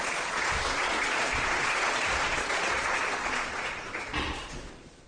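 Audience applauding, the clapping thinning out and fading away over about four seconds, with a single knock near the end.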